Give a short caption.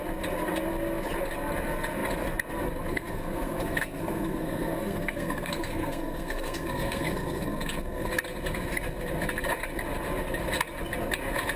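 Rally car engine heard from inside the cabin, working hard on a dirt stage, its revs repeatedly rising and falling as the driver accelerates, lifts and shifts. Frequent short knocks and rattles run through it.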